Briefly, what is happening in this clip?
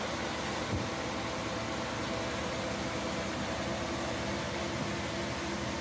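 Sawmill's stationary engine running steadily, driving the band saw line while no cut is being made, with a few scattered knocks.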